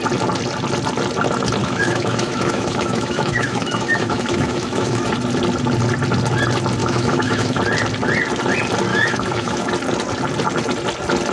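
Tilapia simmering in a thick sauce in a pan, bubbling softly with a steady crackle and short high pops scattered throughout.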